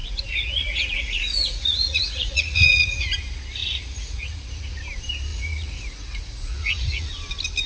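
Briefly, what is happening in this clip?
Several wild birds chirping and calling, with many short, high notes and a few held whistles.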